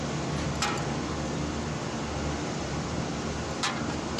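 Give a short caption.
Condenser fan motors of a Koppel air-conditioning unit running steadily, a hum with a rush of air.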